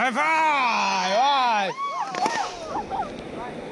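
River rafters yelling: one long drawn-out shout lasting nearly two seconds, then shorter calls from the crew. Rushing, splashing river water runs underneath in the second half.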